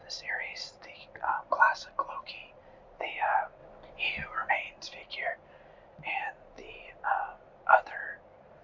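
A person whispering in a steady run of syllables, too breathy to make out the words.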